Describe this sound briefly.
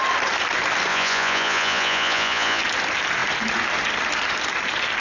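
Audience applauding after a speech.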